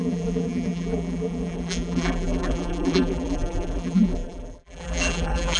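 A steady low mechanical hum with two pitched tones. It breaks off abruptly just before the last second, after which two sharp knocks or clicks follow close together.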